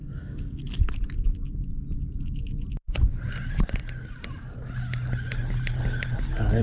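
Close handling knocks and clicks of fishing tackle near the microphone, the sharpest about three and a half seconds in, followed by a regular ticking about four times a second over a steady faint high tone.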